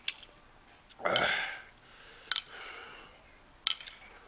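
A person eating spicy ramen stew. About a second in there is a loud, breathy mouth sound with a falling pitch, and several sharp clicks of metal chopsticks and spoon come against the dishes.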